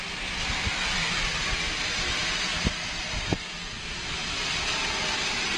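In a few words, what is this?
steam locomotive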